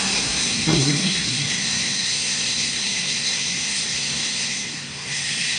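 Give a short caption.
Steady machinery noise of a large fabrication workshop: a continuous high hiss with several steady whining tones over it, dipping briefly a few times.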